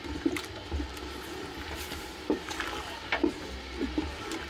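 Coyol palm fruits being stirred in a pot of liquid over the fire: faint wet movement with a few light, separate knocks.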